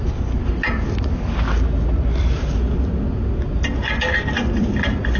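A few light metallic clinks of tools or small metal parts being handled, over a low steady hum.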